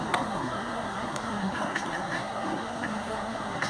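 Steady background hiss with a few faint soft clicks and rustles, like hands moving in cotton bedding, and a faint murmur of voices around the middle.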